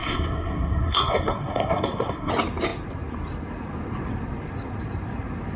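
Metal screw lid being set on a small glass jar and twisted shut: a quick run of clicks and scrapes lasting about two seconds, some with a faint metallic ring.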